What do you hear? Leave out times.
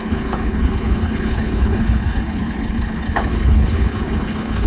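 Backhoe loader's diesel engine running steadily while its arm works the bucket.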